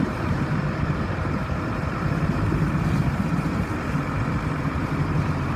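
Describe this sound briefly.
Case IH Magnum 285 tractor's diesel engine running steadily.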